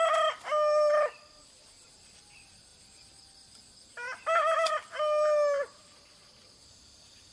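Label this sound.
rooster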